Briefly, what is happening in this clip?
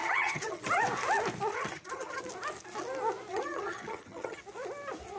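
A litter of one-week-old golden retriever puppies squeaking and whimpering as they nurse: many short, high squeaks overlapping.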